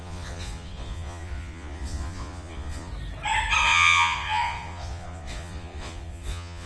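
A rooster crows once, a single call of a little over a second, starting about three and a half seconds in, over low, steady background noise.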